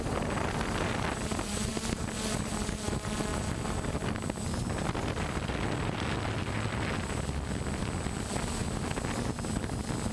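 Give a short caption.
DJI Phantom quadcopter's E-MAX 2213 935KV brushless motors and 10-inch propellers whirring in flight, heard up close from the airframe. A steady loud hum whose pitch wavers slightly as the motors change speed.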